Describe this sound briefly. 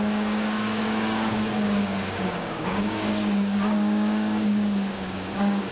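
BMW E30 318iS rally car's four-cylinder engine heard from inside the cabin, pulling hard with its pitch climbing as it accelerates.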